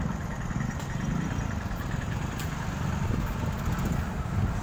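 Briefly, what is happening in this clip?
Steady low rumble of a vehicle on the move through traffic, with road and wind noise and a few sharp clicks.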